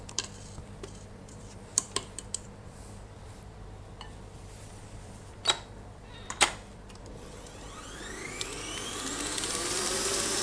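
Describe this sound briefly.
Light clinks and knocks while the stand mixer's steel bowl is scraped down.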